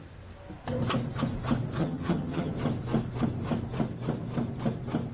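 Blood-and-glass-noodle sundae filling being churned in a stainless-steel tub: a rapid run of even strokes, about five a second, over a steady low hum, starting about half a second in after a single knock.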